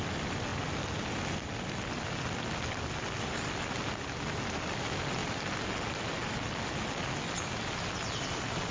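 Steady rain-like hiss, as of rain falling, with a few faint short high chirps.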